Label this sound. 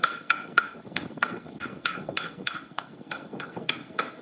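mallet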